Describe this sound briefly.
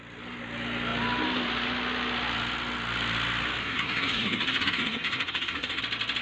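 Jackhammer hammering in long bursts of rapid strokes, stopping and restarting.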